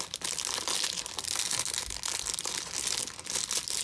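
Clear plastic packaging crinkling and crackling in irregular bursts as a makeup brush is handled and unwrapped from its plastic sleeve.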